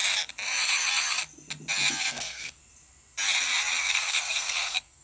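Electric nail drill with a sanding band grinding the seam where two stacked plastic nail tips meet, in about four bursts of filing that stop and start as the band touches and leaves the nail.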